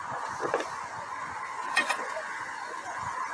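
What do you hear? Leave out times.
Geese honking faintly and almost continuously across the water.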